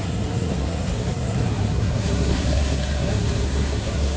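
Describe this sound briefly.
Lorry's diesel engine droning steadily at motorway cruising speed, heard inside the cab, with tyre and road noise.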